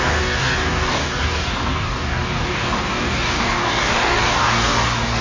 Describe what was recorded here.
In the park, bird and Traffic Noise, Rode NT4+Zoom H4n